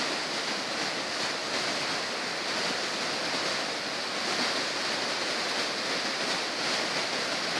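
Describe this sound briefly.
River in flood: fast brown water rushing and churning through rapids, a steady, unbroken rush of whitewater.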